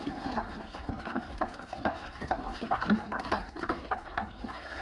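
Honey and water being stirred vigorously with a plastic spoon in a plastic fermenting bucket, the liquid sloshing and splashing in quick, irregular strokes. The stirring mixes and aerates the mead must so the yeast has oxygen.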